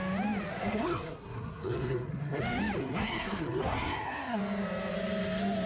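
FPV quadcopter's electric motors and propellers whining, the pitch swooping up and down quickly with the throttle, then holding steadier from about four seconds in.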